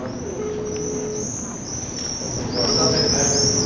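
Small birds chirping continuously in quick, high, repeated calls. A short steady low tone starts about half a second in and lasts just under a second.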